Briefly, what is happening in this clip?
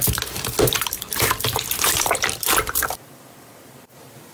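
Hands pressing and squeezing a large mass of black slime, making dense, irregular wet clicks, pops and squelches as air pockets burst.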